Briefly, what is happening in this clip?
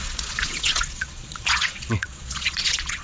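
Hands working in shallow muddy water, with irregular small splashes, trickles and drips as water runs off them.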